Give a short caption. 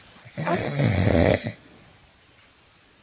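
An adult man snoring in deep sleep.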